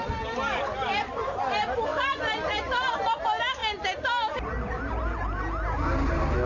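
Several people's raised voices. About four and a half seconds in, an emergency vehicle siren starts, going in quick repeated rising wails over a low engine rumble, with voices still over it.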